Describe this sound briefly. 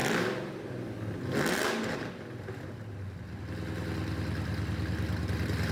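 Supercharged 426 Hemi V8 (6.1-based.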